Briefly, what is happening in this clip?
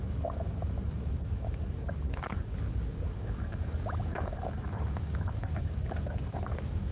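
Scattered wet squelches and small splashes as a hand rummages in a muddy, water-filled eel hole.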